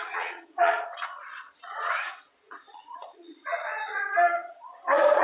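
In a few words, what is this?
voices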